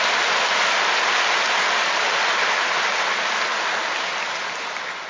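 A large congregation applauding, steady and then fading out near the end.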